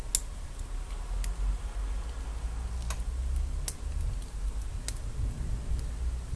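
Open fire crackling in a fireplace grate: scattered sharp pops and snaps at irregular intervals over a low rumble.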